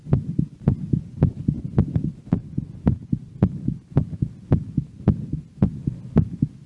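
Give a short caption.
A woman's heartbeat after exercise, picked up close to the chest.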